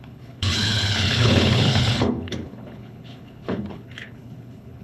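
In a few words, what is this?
drill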